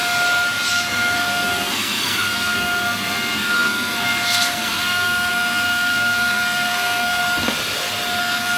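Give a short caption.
Vacuum cleaner running steadily through its hose nozzle: a constant motor whine over rushing air, with a couple of faint knocks.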